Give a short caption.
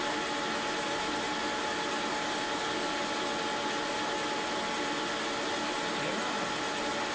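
Metal lathe running steadily under power feed, a constant gear whine over the noise of the cut, as the chuck-held cutter works a steel part clamped in a vise on the cross slide under dripping cutting oil.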